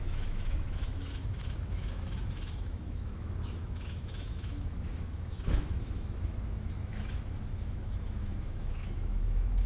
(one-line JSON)
{"title": "三層福安宮, 大溪區 - In the square of the temple", "date": "2017-08-09 16:26:00", "description": "In the square of the temple, Quiet little village, birds sound", "latitude": "24.86", "longitude": "121.30", "altitude": "214", "timezone": "Asia/Taipei"}